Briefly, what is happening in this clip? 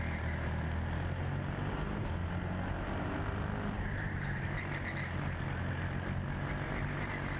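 KZ shifter kart's 125cc two-stroke engine running hard at racing pace.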